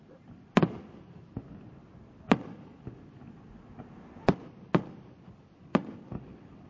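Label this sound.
fireworks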